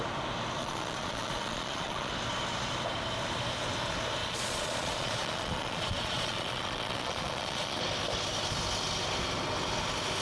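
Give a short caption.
Engine of a railroad maintenance boom truck running steadily.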